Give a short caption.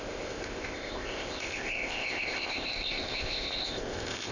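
Steady rush of a fast-flowing river.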